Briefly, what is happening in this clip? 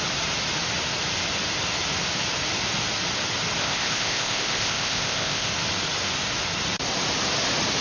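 Steady rush of water from a waterfall and a rocky stream's rapids, an even hiss without breaks.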